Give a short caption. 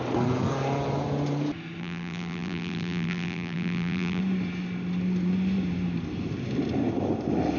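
Audi 80 B4 quattro rally car's engine driven hard on loose gravel, its note rising through the gears and falling back on lifts and gear changes again and again, with tyre and gravel noise underneath.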